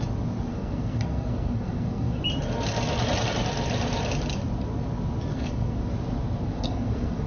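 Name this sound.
quilting machine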